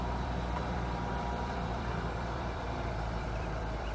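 Diesel engine of a Grove RT530E rough-terrain crane running with a steady, heavy low hum.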